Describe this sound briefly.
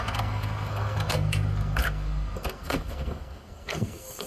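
A key working a front-door deadbolt and knob, with a run of metallic clicks and knocks as the door is unlocked and opened over a low rumble.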